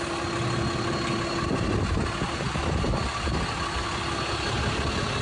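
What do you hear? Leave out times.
Heavy machine's engine running steadily, with a thin high whine over it and scattered knocks and clanks.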